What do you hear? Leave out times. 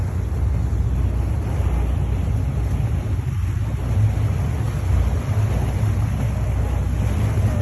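Sportfishing boat under way: a steady low engine rumble with rushing water from the hull and wake, and wind buffeting the microphone.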